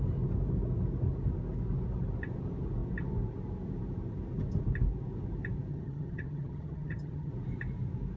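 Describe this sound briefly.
Road and tyre noise inside the cabin of a Tesla Model 3, a steady low rumble.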